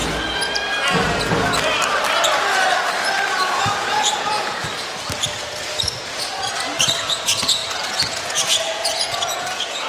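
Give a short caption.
Basketball arena sound during play: a steady crowd noise with voices, and a basketball bouncing on the hardwood court in short knocks throughout.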